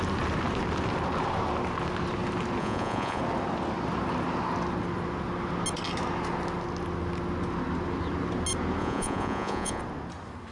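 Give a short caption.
Outdoor city street noise: traffic and people's voices mixed together.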